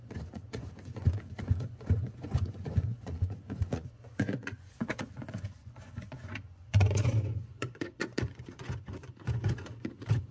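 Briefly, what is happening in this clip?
Hand tools working on the plastic freezer panels and fittings: irregular clicks, knocks and rattles as a screwdriver turns out screws, over a steady low hum.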